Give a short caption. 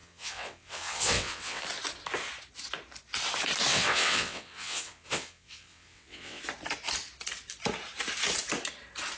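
Paper banknotes and a paper cash envelope being handled against the clear plastic pockets of a budget binder.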